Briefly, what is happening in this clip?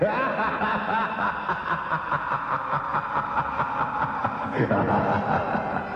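A few people laughing hard, in quick pulsing bursts of voiced laughter.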